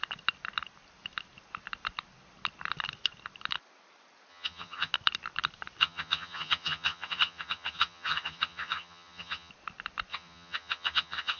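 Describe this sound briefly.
Close-miked fingers scratching and rubbing in quick crackly strokes, the sound of an ASMR hand massage.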